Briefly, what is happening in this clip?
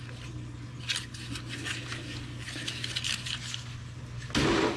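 Light clicks and rustles of a plastic-housed, copper-wound deflection yoke from a rear-projection TV being turned in the hands, over a steady low hum.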